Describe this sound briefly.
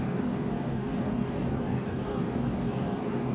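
A steady low hum with hiss, under faint rubbing of a small 3D-printed plastic part being sanded by hand on sandpaper.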